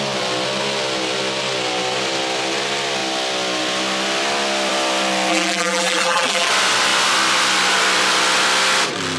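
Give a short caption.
Pulling tractor at full throttle dragging the weight-transfer sled down the dirt track.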